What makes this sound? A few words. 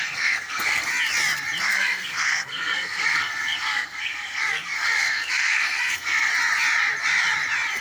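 babbler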